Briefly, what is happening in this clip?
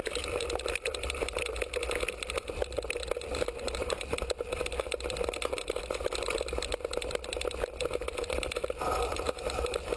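Mountain bike riding fast down a dirt trail, heard from a camera mounted on the bike: a steady rush of wind and tyre noise with dense, continuous rattling and knocking as the bike and mount shake over the rough ground.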